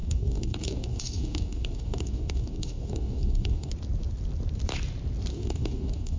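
Steady low background rumble with scattered small clicks and crackles and one louder click about four and a half seconds in, as a handheld phone is moved over a paper sheet.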